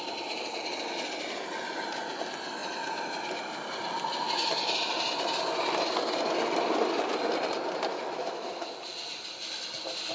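Small live-steam garden-railway locomotive running with a train of goods wagons: steel wheels clicking and rattling over the rail joints and points. It grows louder as the wagons pass close, about halfway through.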